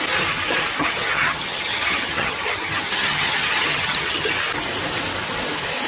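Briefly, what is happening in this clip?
Squid and thin-sliced beef brisket sizzling in a frying pan while a wooden spatula stirs them, with a few sharp clicks and scrapes of the spatula against the pan.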